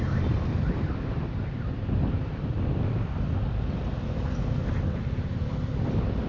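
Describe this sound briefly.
Steady wind and road noise from a ride along a busy road in motorbike and truck traffic.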